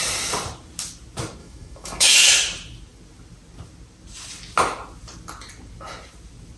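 A short, sharp exhale about two seconds in, with a few faint clicks around it.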